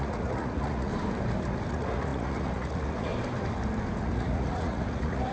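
Wind buffeting the microphone: a steady low rumble with a faint hum under it.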